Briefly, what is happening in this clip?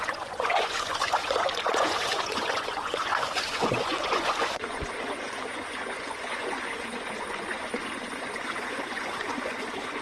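Shallow stream trickling over rocks.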